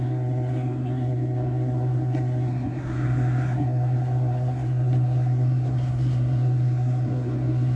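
A motorboat engine runs steadily with an even drone, heard from on board the boat. A brief higher-pitched call sounds about two and a half seconds in.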